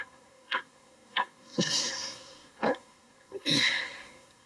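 A child playing with a plastic toy tank: a few sharp clicks of plastic parts being handled, and twice a breathy hissing burst, a mouth-made shooting noise.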